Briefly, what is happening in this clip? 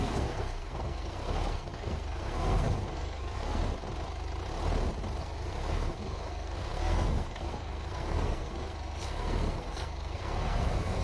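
Mitsubishi Pajero's 4M41 3.2-litre four-cylinder turbodiesel running under load.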